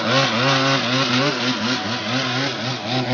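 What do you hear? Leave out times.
Gas-powered string trimmer running at high revs while edging grass along a sidewalk.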